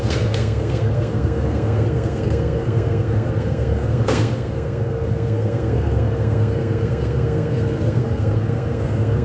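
Steady low rumble and hum of factory machinery, with one steady tone running through it. A few short clicks or knocks sound over it, the clearest about four seconds in.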